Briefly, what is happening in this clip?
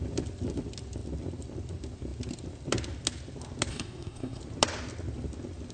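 Wood fire burning in an open hearth, crackling with irregular sharp pops over a steady low hiss.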